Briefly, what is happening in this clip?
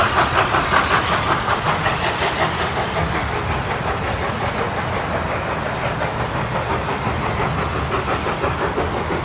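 Steam train double-headed by LSWR T3 No. 563 and SECR O1 No. 65 pulling away, its coaches clattering rhythmically over the rail joints with steam hiss, the whole fading as the train recedes.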